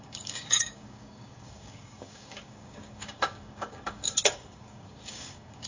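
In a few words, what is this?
wrench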